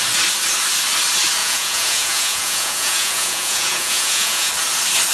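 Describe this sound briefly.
Compressed-air blow gun hissing steadily as it blows over a freshly vacuum-formed sheet of hot plastic to cool it.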